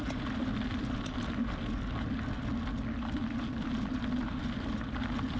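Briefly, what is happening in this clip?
Steady rumble of wind on the microphone and tyres rolling over a gravel trail at riding speed, with a constant low hum under it.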